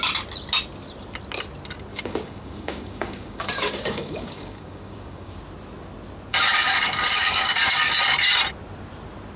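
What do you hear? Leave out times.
Kitchen clatter of dishes, cups and cutlery.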